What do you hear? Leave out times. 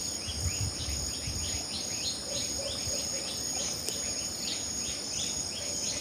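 Field insects chirring in a steady high-pitched chorus.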